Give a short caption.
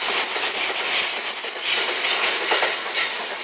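JR West 227 series electric train, a four-car local, passing close by.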